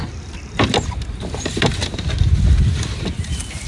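Hands working a raw whole chicken on a metal tray, stuffing chopped herbs into it: soft wet handling sounds, with two sharp clicks about a second apart, the first about a second in, and a low rumble after two seconds.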